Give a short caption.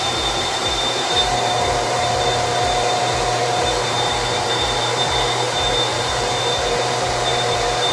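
Handheld hair dryer blowing steadily, with a steady high whine over the rush of air.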